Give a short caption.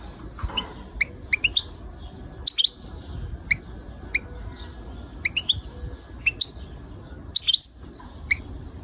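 Female European goldfinch giving sharp, high-pitched calls, single notes and quick runs of two or three at irregular intervals.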